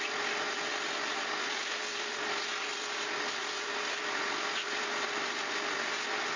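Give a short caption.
Shop vacuum running steadily, its nozzle drawn along the routed cut lines of a masonite sheet, sucking up the dust and chips left by the CNC router.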